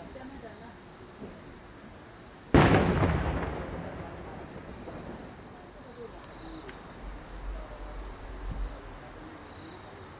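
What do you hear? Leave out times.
Steady high-pitched chorus of night insects.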